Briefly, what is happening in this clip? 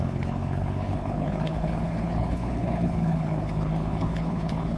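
Timberjack 225 cable skidder's diesel engine running under load as the machine drives through the woods.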